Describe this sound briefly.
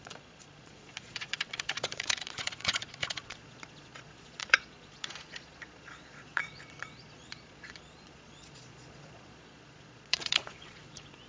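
Corded Makita drill spinning a wire wheel against the sheet-metal frame of an RV hatch opening, its motor whine wavering and gliding in pitch as the load changes.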